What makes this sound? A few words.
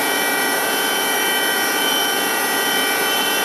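CNC mill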